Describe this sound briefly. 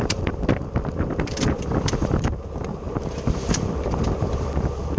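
Inflatable boat running at speed over choppy water: wind buffeting the microphone over the low, steady drone of the engine.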